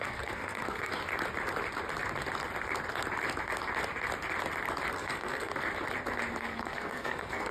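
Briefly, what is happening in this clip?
Audience applauding: many hands clapping at once in a dense, steady stream.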